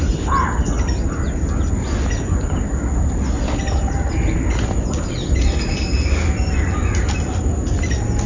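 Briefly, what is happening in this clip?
Scattered short chirps and calls from several birds, faint over a steady low background noise.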